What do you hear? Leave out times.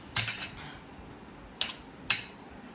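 Dishes and utensils knocking and clinking, about eight sharp irregular knocks.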